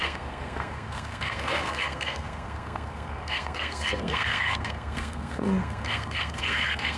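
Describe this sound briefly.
Handling noise.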